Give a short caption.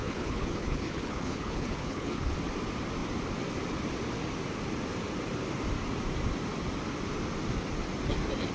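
Steady rushing of river water, with wind buffeting the microphone as an uneven low rumble.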